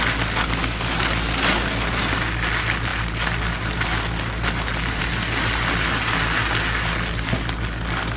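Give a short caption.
Wrapping paper rustling and crinkling as gift boxes are being wrapped: a continuous dense crackle of fine ticks.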